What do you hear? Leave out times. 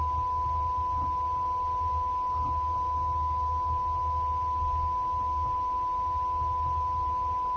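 A steady, unbroken test tone at about 1 kHz over a faint low hum: placeholder audio standing in for a copyright-blocked video.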